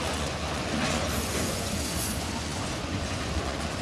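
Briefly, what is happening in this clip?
Loaded freight cars rolling past at close range over a grade crossing: a steady rumble of steel wheels on rail.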